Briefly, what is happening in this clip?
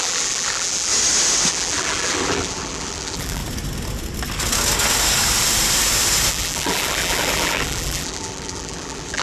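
Wet concrete rushing from a hose down a steel chute into a foundation pit.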